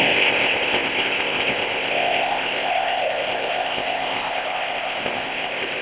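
Studio audience applauding steadily, a dense even clatter of many hands clapping, with a faint voice underneath.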